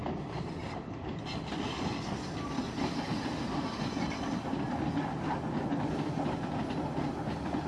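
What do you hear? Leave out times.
Sri Lanka Railways diesel train passing along the track below, its engine running with a low hum and its wheels rattling over the rails.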